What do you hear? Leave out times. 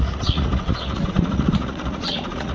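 Hands handling an RC receiver and its wires.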